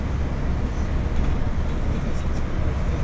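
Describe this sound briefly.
Steady low rumble of a city bus under way, heard from inside the passenger cabin: engine and road noise, with faint passenger voices in the background.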